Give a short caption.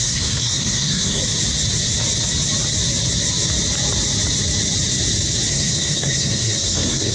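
A steady, high insect chorus droning without a break, over a low background rumble.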